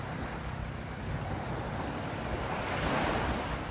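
Small waves breaking and washing up a pebbly beach, the surf swelling to its loudest about three seconds in and then easing. Wind rumbles on the microphone underneath.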